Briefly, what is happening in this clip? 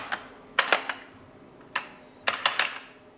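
Hard plastic puzzle pieces of a sliding-car traffic-jam puzzle clicking and clacking as they are pushed along and knocked against the plastic grid board. The clicks come at irregular intervals, some single and some in quick clusters, over a faint steady hum.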